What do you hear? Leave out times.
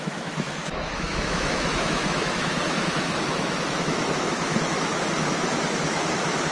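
Steady rushing of a waterfall's falling water.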